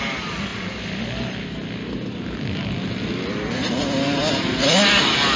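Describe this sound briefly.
Motocross bike engines revving on the track, the pitch rising and falling with the throttle.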